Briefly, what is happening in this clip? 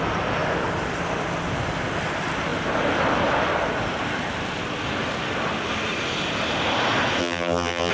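Boeing 787-10 jet engines on landing approach.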